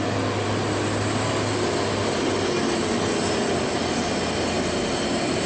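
Heavy diesel trucks' engines running, a steady rumble and road noise with a low hum that eases off about halfway through.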